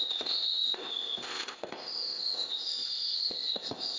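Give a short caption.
Whistling fireworks fired in quick succession.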